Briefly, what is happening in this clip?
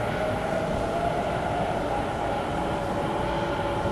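Electric subway train pulling out of the platform, its motors whining in several tones that rise slowly in pitch as it gathers speed, over the rumble of the running train.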